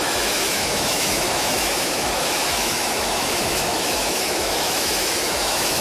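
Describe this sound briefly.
Container freight train passing close at speed: a loud, steady rush and rumble of steel wheels on the rails with a fast, regular clatter from the wagons.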